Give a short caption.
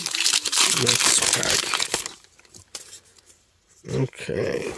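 Pokémon booster pack wrappers being torn open and crinkled.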